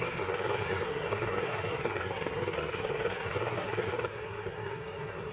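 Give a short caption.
Airbus EC130 helicopter running on its pad with the rotor turning.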